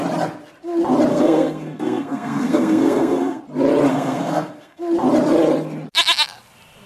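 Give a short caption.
A series of animal calls.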